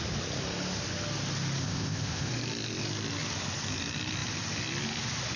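Shallow river water running over flat rock slabs, a steady rushing noise, with a low hum rising over it for a couple of seconds about a second in.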